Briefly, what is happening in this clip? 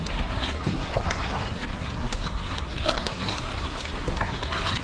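Water rushing and splashing around a kayak's bow as it moves through choppy water, with the repeated splashes of kayak paddle blades dipping and lifting out of the water.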